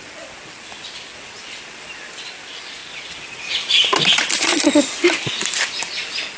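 Thin plastic water bottle crackling and clicking in a quick burst of taps and crinkles as a monkey grabs and tugs at it, starting a little past halfway.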